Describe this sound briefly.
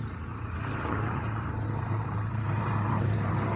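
Helicopter in flight.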